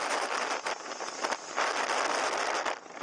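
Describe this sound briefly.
Wind rushing over a helmet-mounted camera's microphone on a moving motorcycle: a loud, steady hiss with crackling buffets that cuts out briefly several times.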